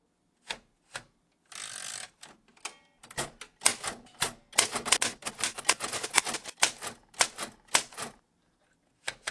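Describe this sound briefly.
Typewriter typing: rapid, uneven runs of key strikes on the platen.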